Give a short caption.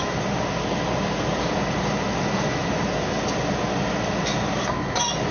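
Steady rushing noise of a laundry pressing machine's vacuum drawing air through the perforated bottom buck plate, with a few light clicks.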